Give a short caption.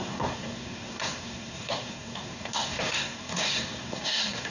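Fried fish pieces being stirred and tossed through thick sauce in a metal pan.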